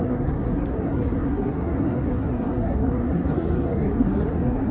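Jet airliner cabin noise in cruise flight: the steady, even noise of the turbofan engines and the air rushing past the fuselage, with a low hum underneath.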